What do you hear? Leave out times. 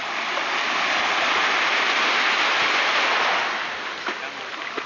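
Sea waves washing up on a beach.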